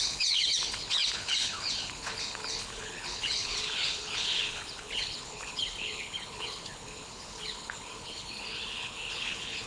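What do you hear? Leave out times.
Birds chirping and calling.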